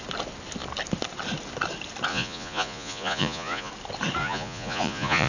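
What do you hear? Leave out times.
Mother dog licking a newborn puppy clean, with steady wet licking and smacking sounds. Now and then there are faint short squeaks, likely from the puppy.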